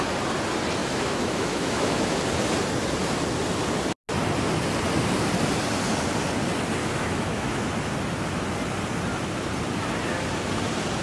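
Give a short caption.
Ocean surf breaking and washing over a rock shelf: a steady rush of waves.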